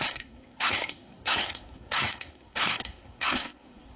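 AR-style airsoft rifle firing single shots in a steady string, about one every two-thirds of a second, seven in all with the last right at the end.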